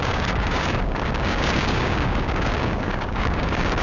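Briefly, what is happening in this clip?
Loud, steady wind buffeting on the microphone of a phone filming from a moving motorcycle, with the motorcycle's running noise mixed in.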